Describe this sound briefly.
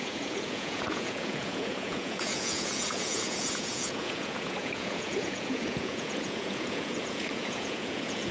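River water flowing steadily.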